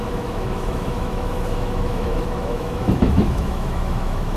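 Steady rumble of an Amtrak passenger coach rolling along the rails, heard from inside the car, with a thin steady tone over it that stops about three seconds in, then a brief louder bump.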